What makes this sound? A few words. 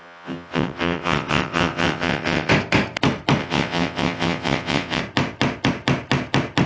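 woodworking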